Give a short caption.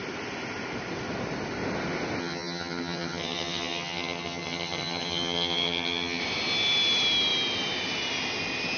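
KC-135 Stratotanker's CFM56 turbofan jet engines running as the tanker taxis.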